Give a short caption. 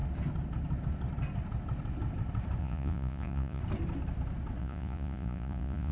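Narrow-gauge diesel switcher locomotive's engine running steadily at low throttle as it moves slowly with a wooden coach, with a few light clicks along the way.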